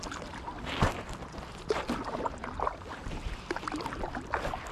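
Water splashing and lapping around a paddleboard as a paddle dips and pulls through it, in an irregular run of small splashes and gurgles. A sharp knock comes about a second in and another near the end.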